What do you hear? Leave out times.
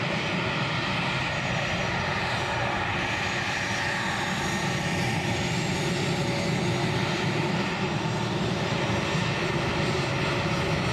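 Fairchild Republic A-10 Thunderbolt II's twin General Electric TF34 turbofans whining steadily at low power while the jet taxis.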